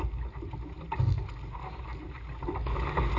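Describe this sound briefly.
Wind rumbling over the microphone on the foredeck of a Laser 2000 sailing dinghy in a strong, gusty breeze, with water rushing and splashing along the hull. The loudness swells and drops with the gusts.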